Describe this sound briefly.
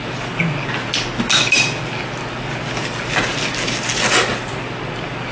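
Cutlery clinking and scraping as a knife and fork cut steak on a wooden board and a spoon scoops food, in scattered sharp clicks.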